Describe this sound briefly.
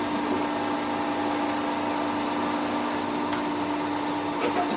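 Milling machine with a four-insert cutter head dry-cutting the edge off a 1030 steel billet, a steady machining hum with a held tone.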